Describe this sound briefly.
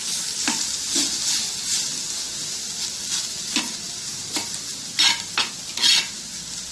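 Steel slotted spoon clinking and scraping against a clay pot as the cooked jackfruit poriyal is stirred and turned.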